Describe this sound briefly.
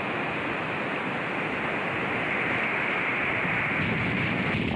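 Wind rushing over a GoPro Session's microphone while riding along the shore, mixed with the hiss of breaking surf.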